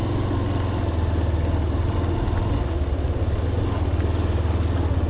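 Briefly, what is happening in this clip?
Honda Hornet 2.0 motorcycle's single-cylinder engine running steadily at low revs in first gear, with a constant low hum as the bike creeps along.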